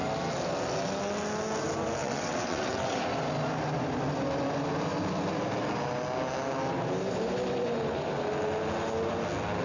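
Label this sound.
race cars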